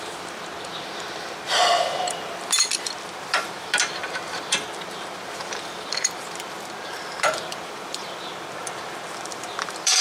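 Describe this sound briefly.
Scattered metal clinks and clicks of a socket and extension knocking against the rear brake caliper bracket as it is fitted to the 17 mm bracket bolts, with a few short rattles.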